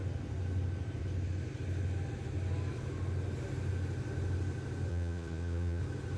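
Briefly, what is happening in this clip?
Steady low hum of the standing train's GEK-class diesel-electric locomotive idling, with a faint steady whine above it.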